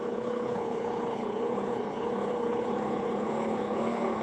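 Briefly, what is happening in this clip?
Ankarsrum stand mixer running its meat grinder attachment, a steady motor hum whose pitch wobbles slowly up and down as brisket is fed through the grinder.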